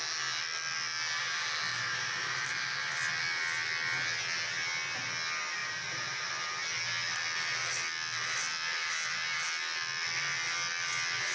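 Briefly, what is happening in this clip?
A few sharp knocks.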